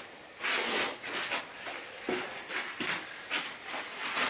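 A person's footsteps and clothing rustle: a string of short, irregular scuffs.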